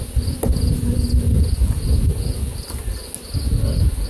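Honey bees buzzing around a frame lifted out of an open hive, over a low rumble. A high insect chirp repeats about twice a second throughout, and there are two faint ticks.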